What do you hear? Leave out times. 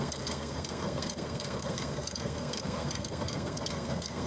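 Agricultural steam traction engine driving a threshing drum by belt, the machinery running steadily with a low hum and a regular light ticking.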